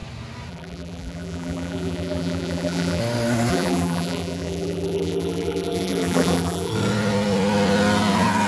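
Small two-stroke engines of racing motorized bicycles passing by, their pitch rising and falling as they rev and go past. The sound swells loudest about three and a half seconds in and again near the end.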